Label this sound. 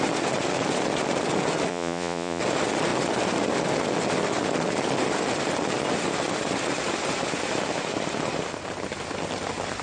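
rain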